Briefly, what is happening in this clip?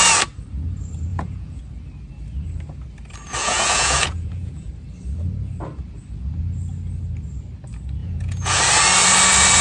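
Cordless drill boring a pilot hole into the metal of an outboard motor's block, run slowly in short bursts.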